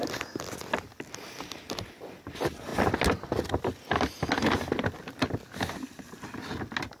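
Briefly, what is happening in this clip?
Scissors cutting open a large plastic sack of dry cat kibble, with steady crinkling and crackling of the stiff plastic bag.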